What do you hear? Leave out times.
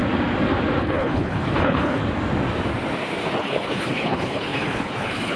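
Boeing 737-900ER's CFM56 turbofans at climb power as the airliner passes overhead: a steady jet rumble with a faint fan whine that slides slowly down in pitch.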